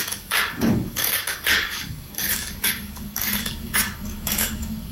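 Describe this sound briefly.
Scissors cutting into a cardboard paper towel roll.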